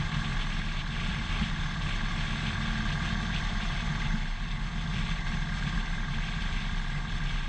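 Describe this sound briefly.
Harley-Davidson Dyna Fat Bob's V-twin engine running steadily under way, with wind and road noise over the bike-mounted camera.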